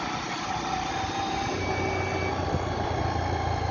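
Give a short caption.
A vehicle's engine running steadily while on the move along the road, with road and wind noise.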